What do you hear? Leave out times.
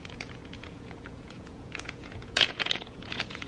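Clear plastic zip-lock bag being pulled open by hand.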